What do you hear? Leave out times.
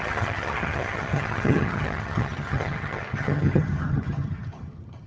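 Audience applauding.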